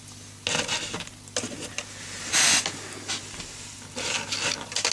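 Loose beads being picked out and pushed around on the bottom of a cardboard box by hand: scattered light rattles and scrapes, over a steady low hum.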